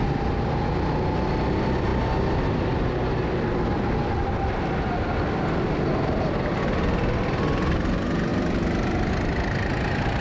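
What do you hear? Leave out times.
Go-kart engine running at speed, its pitch rising and falling as it revs through the bends and straights, over a heavy rumble of wind on the microphone.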